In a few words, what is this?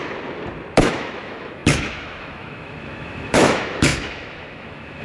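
fireworks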